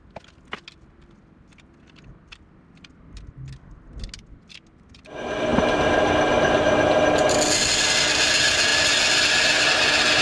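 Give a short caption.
A few light clicks and taps.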